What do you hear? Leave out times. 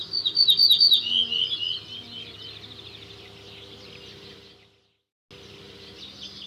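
Songbird singing.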